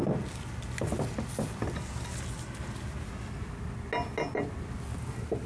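Metal carriage plate being set down and settled onto ball-rail runner blocks: a dull knock, a few light clicks, then a quick run of three ringing metal clinks about three and a half seconds in and a softer one near the end.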